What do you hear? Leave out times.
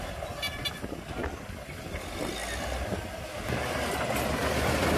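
Heavy diesel earthmoving machinery at work: bulldozer and dump truck engines running with a deep, continuous rumble, their pitch rising and falling a couple of times as they work.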